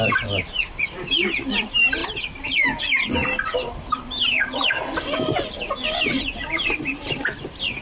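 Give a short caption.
A flock of young chickens clucking and peeping as they crowd in for corn, a steady stream of short, high calls that slide downward, overlapping one another.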